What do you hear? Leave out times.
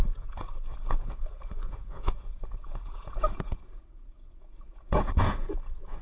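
Water sloshing and splashing against a jet surfboard at the waterline, with many irregular knocks and bumps on the board and its camera housing.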